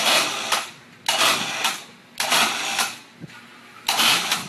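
Shop hoist raising the rear end of a John Deere riding mower by a hook: four short bursts of mechanical noise about a second apart, each lasting under a second.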